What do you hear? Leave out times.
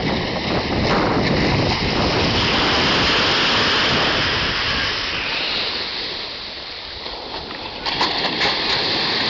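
Ocean surf: waves breaking and washing up the shore in a loud, continuous rush that swells and eases wave by wave.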